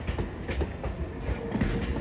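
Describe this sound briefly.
Hiroden tram rolling over the pointwork and crossing rails, its wheels clacking and knocking over the joints and frogs in a dense irregular run over a low rumble.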